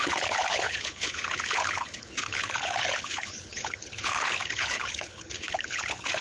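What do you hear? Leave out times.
Dry red dirt crumbled by hand into a bucket of water: gritty crumbling and splashing as chunks and grains drop in, with hands sloshing through the muddy water.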